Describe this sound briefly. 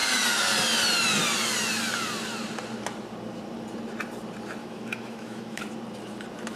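A rotary tool with a felt polishing wheel runs at high speed with a steady, high-pitched whine while buffing the edge of a Kydex holster.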